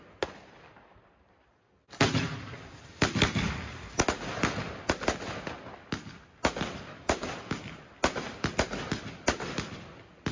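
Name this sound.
fireworks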